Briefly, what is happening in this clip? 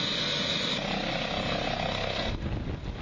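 Helicopter running with its rotor turning, the sound changing abruptly a few times.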